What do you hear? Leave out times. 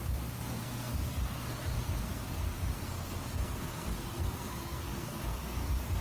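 Jets and waterfall of an Artesian South Seas 748B spa running, water churning and splashing steadily over a low, uneven pump rumble.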